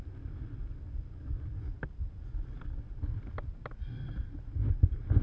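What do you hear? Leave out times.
Wind buffeting the microphone as an uneven low rumble, with a few scattered light clicks and knocks of gear being handled in a kayak.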